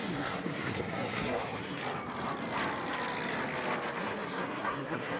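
Messerschmitt Bf 109G's Daimler-Benz inverted V12 engine in a fly-past, a loud steady roar whose engine note falls in pitch from about halfway through as the fighter passes.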